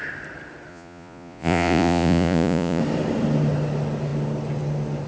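An engine running steadily: a low hum with a rushing noise behind it, cutting in suddenly about one and a half seconds in.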